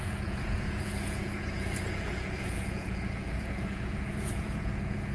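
A steady low engine hum holding one pitch, over a low rumble.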